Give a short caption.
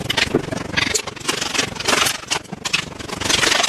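Gingerbread being broken apart by hand: irregular brittle cracks and snaps, with pieces scraping and rubbing against each other and the baking tray.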